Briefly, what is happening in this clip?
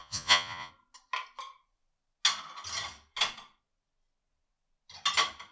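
Ceramic plates and cutlery clinking as dishes are put away, plates set into a wire plate rack. It comes in about five separate bursts of clatter, some with a dull knock.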